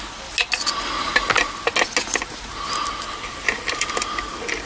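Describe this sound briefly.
Small vise being adjusted by hand around a padlock: scattered light metallic clicks and knocks of the jaws, threaded rod and lock body.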